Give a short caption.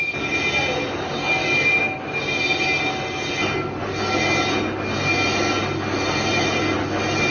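Lathe turning a cast-iron truck brake drum while the cutting tool resurfaces its inner braking surface.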